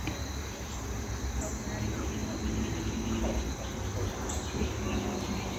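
Insects chirring faintly and steadily, a high even tone, over a low rumble.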